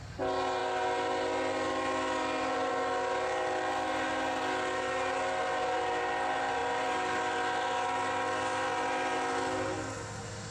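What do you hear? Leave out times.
Approaching CSX freight train led by a GE ET44AH diesel locomotive: the engine rumble grows louder.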